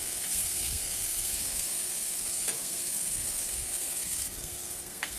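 Koi fish (climbing perch) pieces and eggplant slices sizzling steadily as they fry in hot oil in an aluminium karahi, with a couple of light taps of a metal spatula against the pan.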